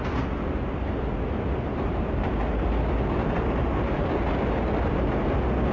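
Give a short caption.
New York City subway train running, heard from inside the car.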